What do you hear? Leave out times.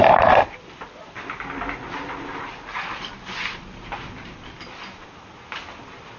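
Phone camera being picked up and moved.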